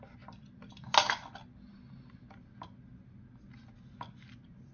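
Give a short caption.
Light clicks and taps of hands handling clay pieces and hand tools on plywood work boards.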